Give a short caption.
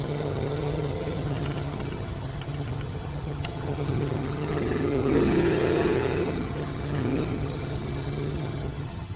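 A canoe's motor running steadily.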